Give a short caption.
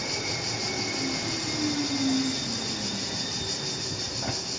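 Trenitalia TPER ETR 350 (Stadler FLIRT) electric multiple unit arriving and braking to a stop. Its wheels rumble on the track and a whine falls in pitch as it slows. Over it all is a steady high buzz of summer insects.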